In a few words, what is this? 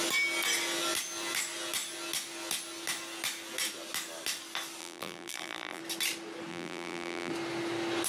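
hammer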